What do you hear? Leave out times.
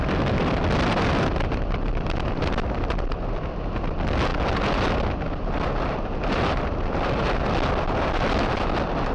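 Strong wind blasting across the microphone, loud and steady, over the rush of rough sea along a ship's hull.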